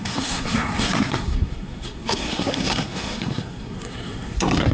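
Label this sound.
shotgun shells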